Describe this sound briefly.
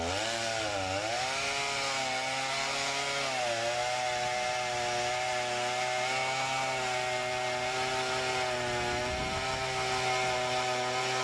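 Gasoline chainsaw running at high revs while bucking a thick, hollow linden trunk into rounds.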